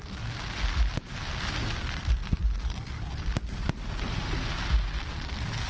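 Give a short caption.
Aerial fireworks display: shells bursting in quick succession.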